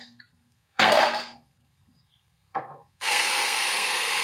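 Two short, loud handling clatters, then a little over 3 s in a handheld plumbing torch lights with a pop and burns with a steady hiss at a copper pipe joint.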